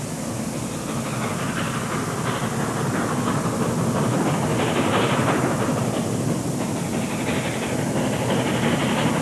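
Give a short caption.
Union Pacific steam locomotive working a heavy freight upgrade.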